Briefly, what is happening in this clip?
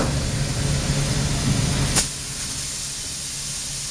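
Kautex continuous extrusion blow molder cycling.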